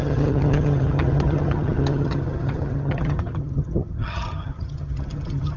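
1952 Alvis TA21's straight-six engine idling, heard from inside the cabin. About four seconds in there is a click and the engine note dies away as it is switched off.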